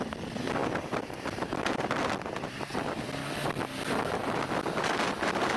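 Modified Land Rover Defender 90's engine running under load on a steep grassy slope, its pitch rising a little about half a second in. Wind buffets the microphone.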